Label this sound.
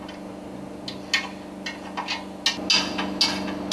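work table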